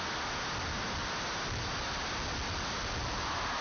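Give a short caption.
Steady, loud rush of turbine jet engine and airflow picked up by a camera riding on a turbine-powered RC jet during its takeoff run and climb-out, with no clear tones standing out.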